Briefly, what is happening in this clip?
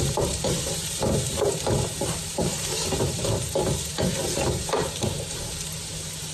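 Wooden spoon knocking and scraping against a non-stick frying pan as diced courgette is stirred, with the courgette sizzling in hot oil.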